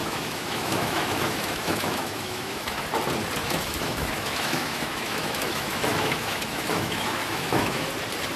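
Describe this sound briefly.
Hailstorm: hailstones and rain falling on a tiled patio and rooftops, a dense, steady patter of countless small hits.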